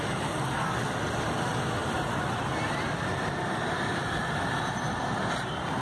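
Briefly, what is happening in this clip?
Street traffic noise, mostly motorbikes with some cars running past.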